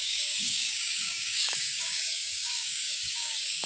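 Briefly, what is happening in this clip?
Gravity-feed spray gun hissing steadily as compressed air atomises metallic silver paint onto a steel wheel rim, with an uneven low rumble underneath.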